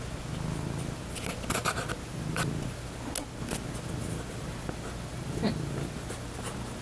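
Domestic cat purring, a low rumble that swells and fades with each breath about every two seconds. A cluster of sharp clicks and rustles comes near the middle, the loudest a single click.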